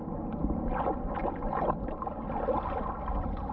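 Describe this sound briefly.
Muffled water sloshing and gurgling around a camera held at the water's surface while wading in the shallows.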